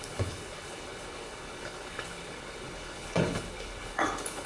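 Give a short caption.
Stainless steel tumblers and tableware knocking and clinking against the table and steel serving tray.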